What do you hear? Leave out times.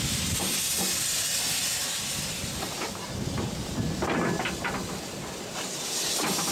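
Narrow-gauge steam tank locomotive starting away with a goods train: a steady hiss of steam from the open cylinder drain cocks, with a few slow, irregular exhaust chuffs and clanks as the train gets moving.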